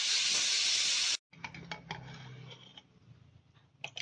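Aluminium pressure cooker letting off steam through its whistle weight in a loud, steady hiss, the whistle used to time the boiling of the taro corms. The hiss stops suddenly about a second in. Light knocks and scrapes of a knife against the opened aluminium pot follow, with two sharper clinks near the end.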